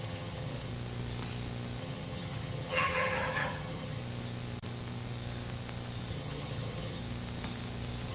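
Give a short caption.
Steady high trill of crickets over a low hum.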